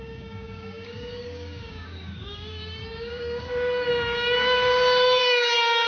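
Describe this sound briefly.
Small Tamiya TGS nitro glow engine in an RC car running at a high, steady pitch that slowly climbs and grows louder.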